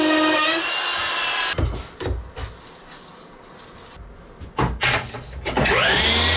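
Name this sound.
power tool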